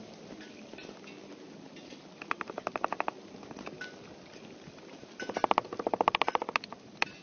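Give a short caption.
Pestle pounding in a mortar.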